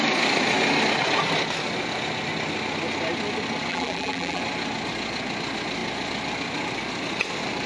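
Motorcycle rickshaw running along a wet street: steady engine and road noise, a little louder in the first second or so.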